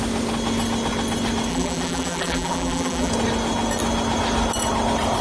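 A steady low hum with one unchanging pitch, and a few faint soft clicks and rustles as hands press and roll a ball of sticky rice in ground black sesame in a ceramic bowl.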